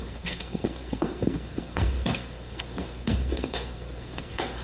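Irregular clicks and knocks of a plastic food container being handled and its snap-on lid pulled off, the container holding flour-coated chicken pieces. The sharpest snaps come about two to four seconds in.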